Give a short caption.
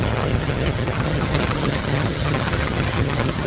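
Wind buffeting the microphone of a moving vehicle, over a steady rush of road and engine noise.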